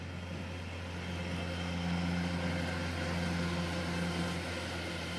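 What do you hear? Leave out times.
Tractor towing a Saliba SA3000 gear-driven 3-metre turf mower, running steadily as it mows.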